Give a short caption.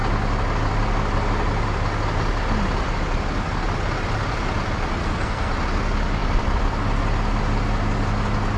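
Rollback tow truck heard from inside its cab, driving along with a steady low engine drone and tyre and road noise, pulling an SUV on a wheel dolly.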